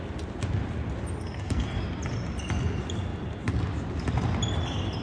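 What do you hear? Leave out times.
Basketball bouncing on a hardwood court during dribbling, with repeated sharp knocks and short high squeaks of sneakers on the floor.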